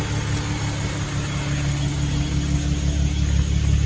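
2013 Audi S4's supercharged 3.0-litre V6 idling steadily, a low even rumble that grows a little louder near the end.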